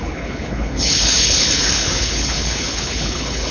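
Crepe batter sizzling in a hot oiled pan: a steady hiss that starts abruptly about a second in as the batter goes into the pan, over a low hum.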